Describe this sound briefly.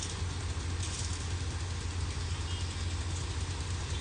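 Diesel engines of track-maintenance machines such as a ballast tamper idling: a steady low drone that does not change.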